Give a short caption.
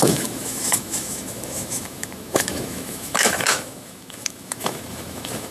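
Irregular small plastic clicks and taps: a rubber stamp being handled on a clear acrylic stamping plate and dabbed with an ink pad in a plastic case.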